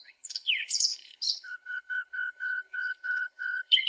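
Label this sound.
songbird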